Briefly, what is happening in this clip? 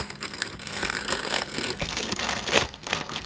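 Crinkly plastic cookie-dough package rustling and crackling in irregular bursts as it is torn open and handled and the dough tray is slid out.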